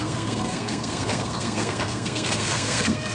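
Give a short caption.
Tap water running into a sink as hands are washed under it.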